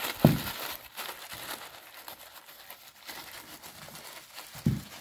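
Plastic wrapping crinkling and rustling as a wrapped pack of new piston rings is handled. Two short dull thumps come in, one about half a second in and one near the end.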